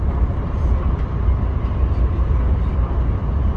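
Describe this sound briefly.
Passenger train running along the line, heard from inside the coach as a steady low rumble.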